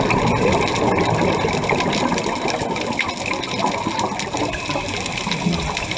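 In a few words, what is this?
scuba bubbles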